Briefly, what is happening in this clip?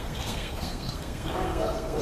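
Several birds chirping and calling: a dense, continuous run of short high chirps, with lower calls scattered among them.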